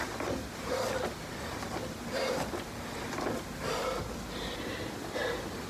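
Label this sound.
elliptical trainer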